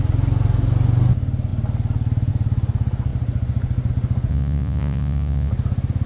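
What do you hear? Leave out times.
Motorcycle engine running with a steady low drone.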